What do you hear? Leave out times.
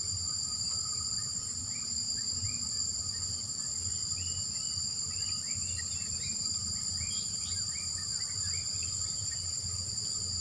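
Steady high drone of insects (crickets or cicadas) holding several constant pitches, with many short falling bird chirps scattered throughout, over a low rumble.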